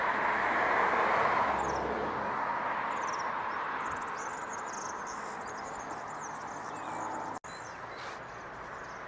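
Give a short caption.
Diesel-hauled freight train of wood-chip wagons rolling past.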